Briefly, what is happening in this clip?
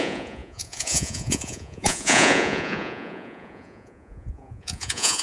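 Three shotgun shots during trap shooting.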